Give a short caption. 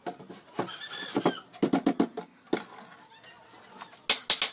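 Claw hammer driving nails into the plywood panels of a speaker box: a short run of quick strikes.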